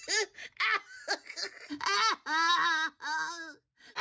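A woman laughing in a string of high-pitched bursts, the last few drawn out longer, trailing off just before the end.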